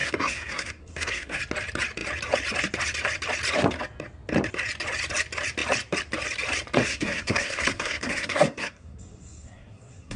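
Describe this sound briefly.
A fork beating eggs in a bowl: quick clicking and scraping of the tines against the bowl's side.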